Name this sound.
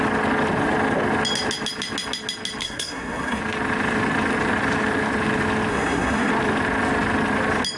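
metal tapping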